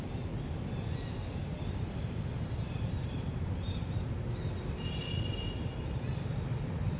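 Steady low outdoor background rumble with a few faint high chirps in the middle; no distinct event stands out.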